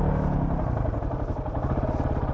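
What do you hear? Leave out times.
Dirt bike engine running under load on a rough trail.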